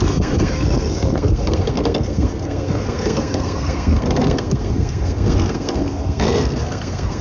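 Wind buffeting the microphone in low, irregular gusts, with choppy sea water lapping at the floating raft and a few light knocks.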